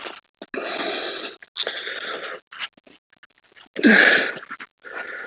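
A man breathing hard and heavily with effort, with a short strained grunt about three and a half seconds in, as he forces a very tight urethane tire onto a bandsaw wheel.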